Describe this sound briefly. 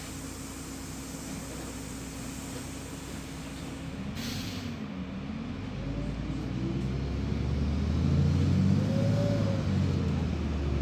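Cabin sound of a LiAZ 5292.67 city bus on the move: engine and road noise with a steady hum.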